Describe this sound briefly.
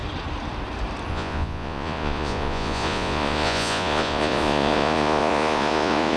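Passenger coaches of a diesel-hauled train rolling past close by, their wheels clattering over rail joints.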